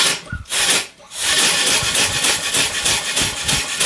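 Full-size marine steam engine run on compressed air. A burst of air hiss comes as the valve is opened and falters twice. From about one and a half seconds in, the engine runs with a steady hiss and rapid, even exhaust beats as it blows condensed water out of the cylinder drains and exhaust.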